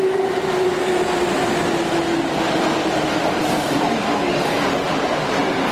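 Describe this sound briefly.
Kintetsu 8000-series and 8600-series express train arriving at an underground platform. It rumbles over the rails with a whine that falls slowly in pitch as it brakes to a stop.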